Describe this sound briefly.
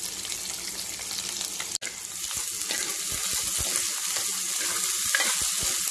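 Chopped onion and garlic sizzling in hot oil in a kadai.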